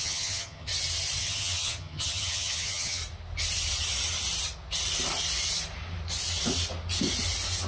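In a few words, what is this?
spray paint can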